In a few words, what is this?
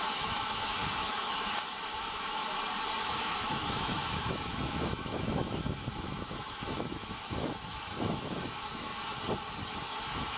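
steam locomotive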